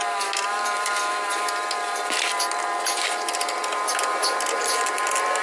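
Light metallic clicks and scrapes of a hand screwdriver working the fasteners of a plastic underbody panel, scattered and irregular, with a small cluster about two seconds in. Under them runs a faint steady hum of several held tones.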